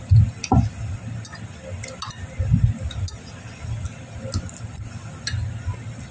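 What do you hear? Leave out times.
Spatula stirring dry flour in a stainless steel bowl: scattered light clicks and taps of the spatula against the metal, with one louder knock late on.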